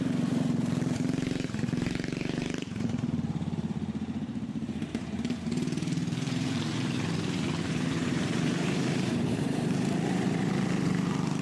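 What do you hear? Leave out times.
Small gasoline mini bike engines running under way as the bikes race, steady at speed.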